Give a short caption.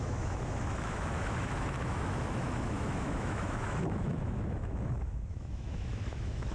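Steady rush of wind buffeting an action camera's microphone from the airflow of fast speedflying flight, easing briefly a few times.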